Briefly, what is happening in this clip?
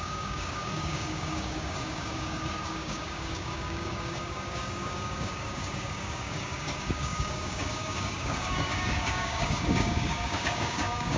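Melbourne Metro electric suburban trains passing close by: wheels rumbling and clicking over the track under a steady high whine.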